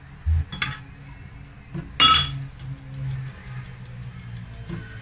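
Kitchenware clinks while flour is sifted over a glass mixing bowl: a dull knock, a sharp click just under a second in, and a louder ringing clink of a metal spoon against the bowls about two seconds in, then quiet handling noise.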